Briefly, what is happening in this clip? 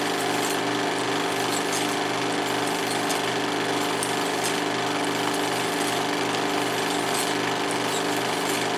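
16mm film projector running: a steady, rapid mechanical clatter of the film advancing through the gate over the hum of its motor.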